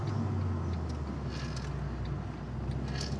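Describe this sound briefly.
Abarth Punto Evo's 1.4-litre turbocharged MultiAir four-cylinder engine heard from inside the cabin on the move, its revs climbing and dropping several times as it accelerates and eases off, over a haze of road and tyre noise.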